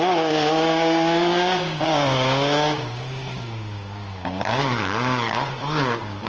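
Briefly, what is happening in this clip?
Side-by-side UTV engine revving hard and easing off several times on a dirt course, the pitch climbing and dropping.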